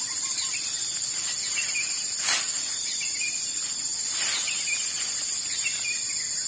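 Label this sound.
rustling vegetation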